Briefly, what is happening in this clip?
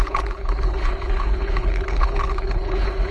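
Bicycle riding on pavement, heard from a camera mounted on the ride: wind buffeting the microphone in a heavy low rumble, over a steady tyre and road hum with scattered small clicks and rattles.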